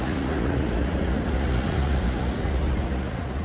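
Wind buffeting an outdoor microphone: a steady low rumble that wavers in strength, over a faint hiss of street background noise.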